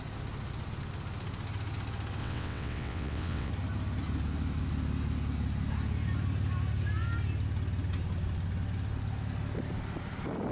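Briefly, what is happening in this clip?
Street traffic.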